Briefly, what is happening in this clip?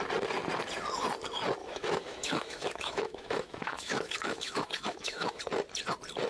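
Close-miked crunching of soft, powdery ice coated in matcha powder, bitten and chewed in rapid, dense crunches, with the metal spoon scraping through the ice.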